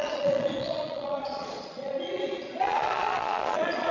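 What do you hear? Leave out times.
Live indoor basketball game sound: players' voices calling out loudly over a basketball bouncing on a hardwood gym floor, all echoing in a large hall.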